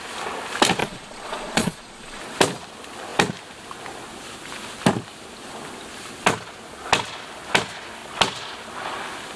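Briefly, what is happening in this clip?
A long-handled tool striking and chopping at the old dock's wet wooden logs: about a dozen sharp, irregularly spaced blows.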